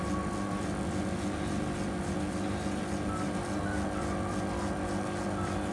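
Bubble Magus QQ1 hang-on-back protein skimmer running with a steady low hum and a faint hiss of water and air, its regulator's air hole held covered so it primes and starts to foam.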